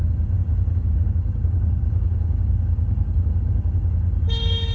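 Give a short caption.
ATV engines idling steadily.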